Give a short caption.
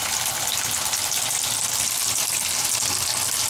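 Thin stream of water running from a bathtub spout and splashing into the tub, a steady hiss.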